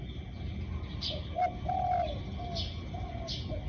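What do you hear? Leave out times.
Spotted dove cooing.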